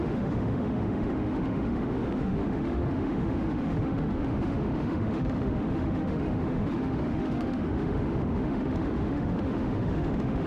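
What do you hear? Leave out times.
Trail motorcycle engine running at a steady cruise, with wind rushing over the microphone.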